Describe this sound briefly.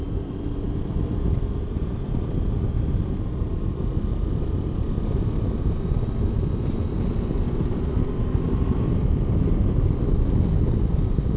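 Triumph Tiger 800's three-cylinder engine pulling the motorcycle along a winding road, under heavy wind and road rumble.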